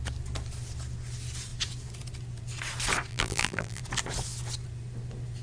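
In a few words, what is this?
book pages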